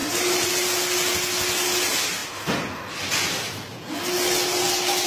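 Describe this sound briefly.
Semi-automatic chain link fence machine running through its repeated weaving cycle.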